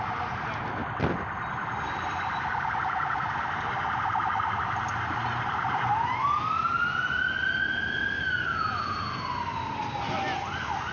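Police van siren: a fast warble for about six seconds, then a slow wail that rises and falls, and a few quick yelps before it cuts off near the end. Traffic noise runs underneath.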